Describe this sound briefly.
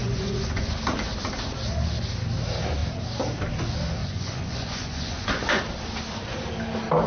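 A whiteboard duster rubbing back and forth across a whiteboard, erasing the writing.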